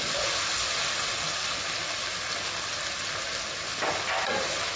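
Chopped onion, scallion, tomato and garlic sizzling in a little hot vegetable oil in a pot, a steady hiss. About four seconds in, a few knocks and scrapes of a wooden spoon against the pot as the vegetables are stirred.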